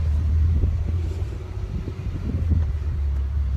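A low, steady rumble with a few faint knocks in it.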